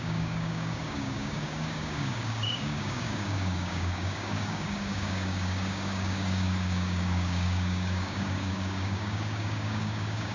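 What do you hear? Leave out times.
Rescue personal watercraft's engine revving up and down as the rider works the throttle, over the rush of fast white water.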